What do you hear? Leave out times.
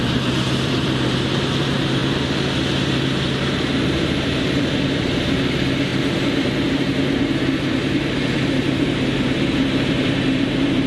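Claas Jaguar 960 forage harvester and a Fendt Favorit 818 tractor with a silage trailer, their diesel engines running steadily under load while chopping maize.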